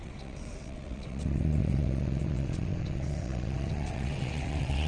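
Road traffic passing close by: a motor vehicle's engine comes in about one and a half seconds in and runs steadily and loudly, with tyre hiss swelling near the end as it passes.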